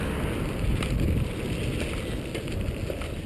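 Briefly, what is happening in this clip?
Wind buffeting a helmet-mounted microphone at speed, over the rumble of wheels rolling on a dirt trail.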